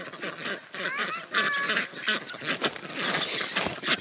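A flock of white domestic ducks quacking and chattering in quick, overlapping calls as they crowd around a feed bowl, with a short burst of rustling a little after three seconds in.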